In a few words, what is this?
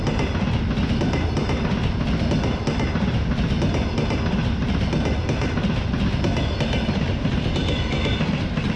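passenger train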